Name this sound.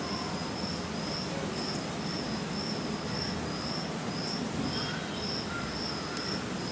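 cricket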